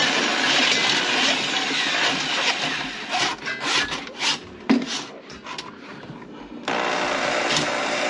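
Electric drain auger running, its cable scraping and grinding in the greasy drain line. It stops about two and a half seconds in, leaving a few clicks and knocks, and starts again abruptly about six and a half seconds in.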